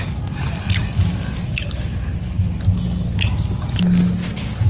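A person chewing a mouthful of rice and small dried fish close to the microphone, with many short wet mouth clicks and smacks. A low steady hum runs underneath.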